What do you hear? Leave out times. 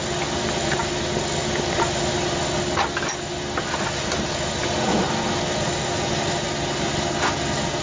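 Scattered metallic clicks and knocks of tooling being handled at a Myford lathe while its chuck is at rest, over a steady hiss with a thin high whine.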